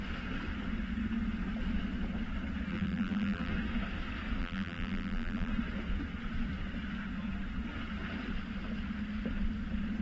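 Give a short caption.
Water rushing and hissing along the hull and wake of a Hanse 355 sailing yacht moving fast under sail, with wind rumbling on the microphone and a steady low hum.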